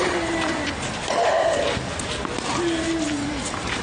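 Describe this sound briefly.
A tennis serve and rally.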